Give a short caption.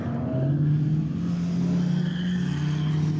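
Honda CRX's 1.6-litre D16Z5 four-cylinder engine revving hard, its pitch climbing and falling again and again through gear changes, with tyres squealing in the turns.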